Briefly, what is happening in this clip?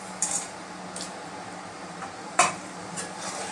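A spatula stirring milk in a metal pan, scraping and knocking against the pan with scattered sharp clicks.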